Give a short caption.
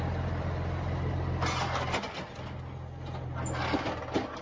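Diesel engine of a 1999 Mack dump truck running.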